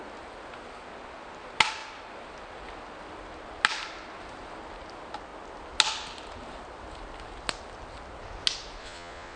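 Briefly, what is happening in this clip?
Dead lower branches being knocked and snapped off a pine trunk.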